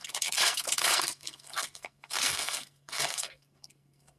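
Wrapper of an Upper Deck hockey card pack crinkling in quick bursts as it is torn open and the cards are slid out, stopping about three and a half seconds in.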